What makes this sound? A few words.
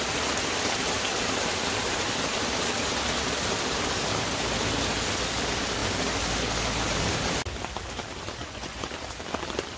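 rain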